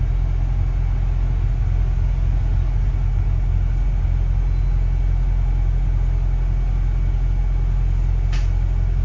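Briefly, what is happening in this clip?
Double-decker bus running through traffic, heard from inside: a steady low rumble of engine and road noise that holds level throughout.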